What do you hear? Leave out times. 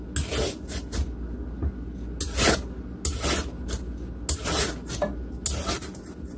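Vegetable peeler scraping down a raw carrot in repeated short rasping strokes, shaving it into ribbons against a plastic cutting board.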